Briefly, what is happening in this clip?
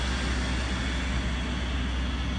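WAG-12 twin-section electric freight locomotive rolling slowly past at close range: a steady low hum under an even rushing noise.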